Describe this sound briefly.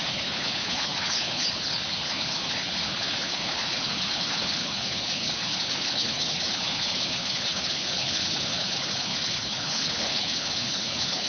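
Steady, loud rush of whitewater as the flooded Harpeth River pours out of the Pattison Forge tunnel, a flume cut through the rock, and churns over rapids.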